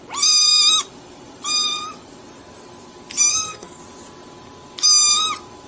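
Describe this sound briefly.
Cats meowing, a run of calls that rise and fall in pitch, some overlapping.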